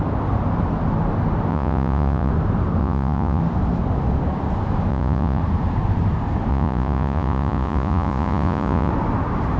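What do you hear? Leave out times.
Downtown street ambience: steady traffic noise of passing cars and other vehicles.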